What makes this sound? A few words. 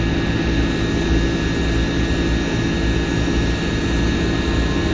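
mechanical hum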